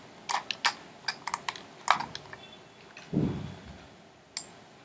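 Computer keyboard and mouse clicking in quick, irregular taps for about two and a half seconds, then a short low thud about three and a half seconds in and a single click near the end.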